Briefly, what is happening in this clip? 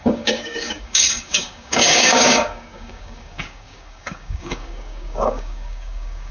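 Steel crucible tongs and a crucible clinking and scraping while molten copper is poured into a metal mould.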